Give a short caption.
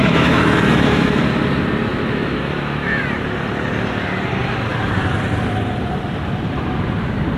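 Street ambience heard from a moving bicycle.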